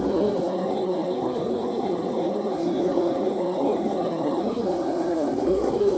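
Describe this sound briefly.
RC hydraulic excavator running steadily, its hydraulic pump drive giving a continuous mechanical hum with a steady whine while the boom works.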